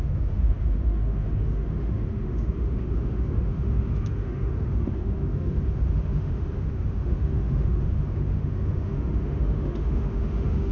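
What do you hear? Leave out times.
Steady low road-and-engine rumble of a vehicle driving along a paved road, heard from on board.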